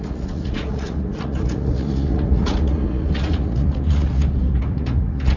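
Scattered light clicks and scrapes, irregularly spaced, over a steady low rumble, with one sharper click near the end.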